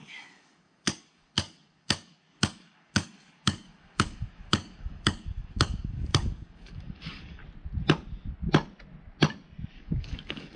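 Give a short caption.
Hammer striking a chisel into a sandstone block.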